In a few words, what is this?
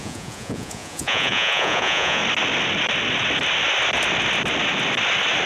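radio static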